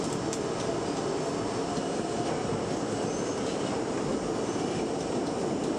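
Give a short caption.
New York City subway train running through a tunnel, heard from inside the car: a steady loud rumble of wheels on rail.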